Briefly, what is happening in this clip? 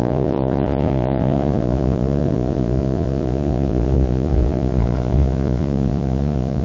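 Car engine and road noise heard from inside the cabin.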